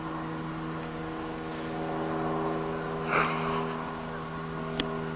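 An engine idling nearby, a steady low hum with overtones that grows slightly louder after about two seconds. A short rustling burst about three and a half seconds in and a sharp click about five seconds in.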